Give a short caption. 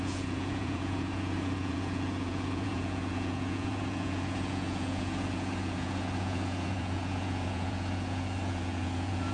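Heavy diesel truck engine idling steadily, a low, even drone.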